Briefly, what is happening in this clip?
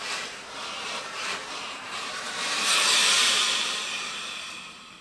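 Tefal Express Anti Calc steam generator iron sliding over fabric.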